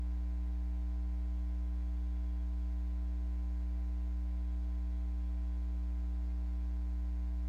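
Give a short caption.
Steady electrical mains hum: a low, unchanging drone with a few fainter higher tones above it.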